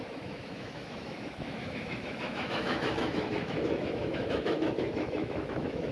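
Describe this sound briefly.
Freight train of flat wagons passing at speed.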